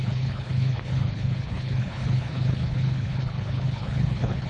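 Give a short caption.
Tow boat's engine running steadily under way, a constant low drone, with wind buffeting the microphone and the rush of the churning wake.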